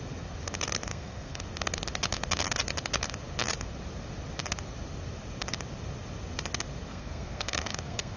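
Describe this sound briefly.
Small scratchy clicks and rustles from handling while black lipstick is brushed onto the lips and a compact mirror is held close, coming in short irregular clusters over a faint steady hiss.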